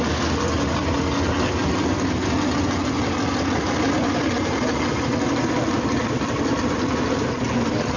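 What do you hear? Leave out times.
Drag race cars' V8 engines at the strip: a car accelerating hard at full throttle, its engine note climbing in pitch and dropping back at each gear change.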